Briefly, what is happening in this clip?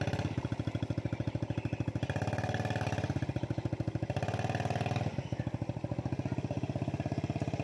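Small step-through motorcycle engine running under load as it tows a wooden cart through mud, its revs swelling and easing several times with the throttle.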